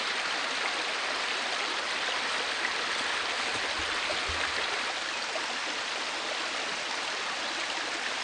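Steady rush of a shallow forest stream running over stones, cutting off suddenly near the end, where a short knock follows.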